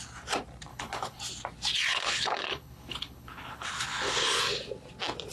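Paper pages of a picture book being turned and handled, rustling and scraping, with the strongest swish about halfway and a longer, softer rustle a little later, plus a few light taps.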